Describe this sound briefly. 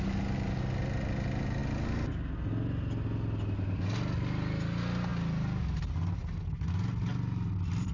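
Can-Am ATV engine running under a full load.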